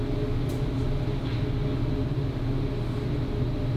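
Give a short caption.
Steady low hum of meeting-room background noise, in the manner of ventilation or an electrical hum, with a couple of faint clicks.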